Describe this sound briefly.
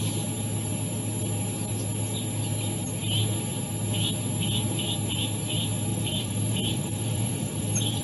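Island scrub-jay calling.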